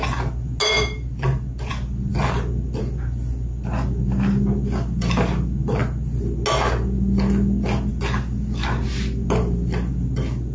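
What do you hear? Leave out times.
Metal spoon stirring a dry flour mix in a glass bowl.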